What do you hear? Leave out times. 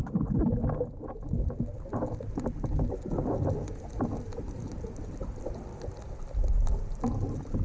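Muffled underwater noise of water moving around a submerged camera: an uneven low rumbling with scattered crackles.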